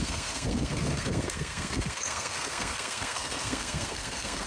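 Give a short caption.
Mountain bike rolling fast downhill over a leaf-covered dirt trail: a steady rush of tyres through leaves and air, broken by irregular low thumps.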